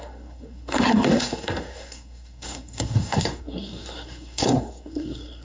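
About four short bursts of clicking and rustling from scissors and a plastic action figure being handled as the figure is freed from its packaging.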